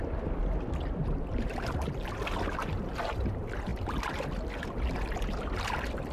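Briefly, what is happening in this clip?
Underwater water sound.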